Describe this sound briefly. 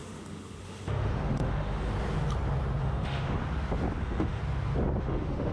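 Boat running offshore: wind buffeting the microphone over the rush of water along the hull and a steady low rumble.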